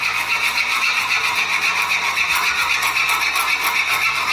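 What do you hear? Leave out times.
Junior hacksaw cutting through mineral-insulated (MI) cable, steady rhythmic back-and-forth rasping strokes as the blade saws the cable to length.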